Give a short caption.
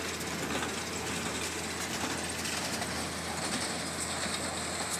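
Tractor-driven hay baling machinery running: a steady, dense mechanical clatter over an engine drone.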